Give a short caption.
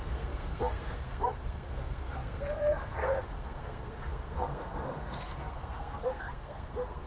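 A pack of hunting hounds giving tongue.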